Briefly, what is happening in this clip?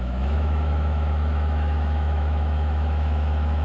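Diesel engine of a 1991 Steinbock Boss RH30 2.5-tonne forklift running as the truck drives around.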